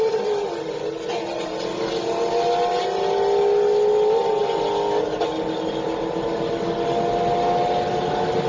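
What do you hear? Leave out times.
Car engines accelerating hard at full throttle in a highway roll race, heard from inside a following car.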